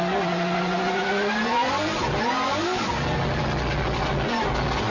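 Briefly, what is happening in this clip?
Toyota GR86 D1GP drift car heard from inside the cockpit, its engine revving hard, the pitch climbing, holding and dropping again and again through the drift run. Tyres squeal and skid under it.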